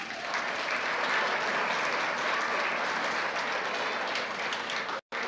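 Audience applauding steadily, with the sound dropping out for an instant about five seconds in.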